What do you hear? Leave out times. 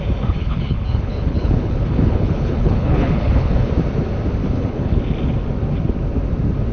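Steady, loud wind buffeting the camera microphone as a tandem paraglider flies through the air, a continuous low rumble.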